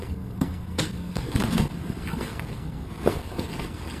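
Handling noise as a canvas helm cover is grabbed and pulled: a few sharp knocks and fabric rustling over a steady low hum.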